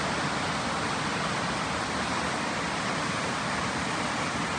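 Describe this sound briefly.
Chaudière Falls in full flow: a loud, steady rush of water pouring over the ledges and churning in the gorge below.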